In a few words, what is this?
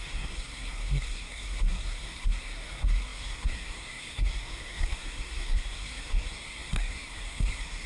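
footsteps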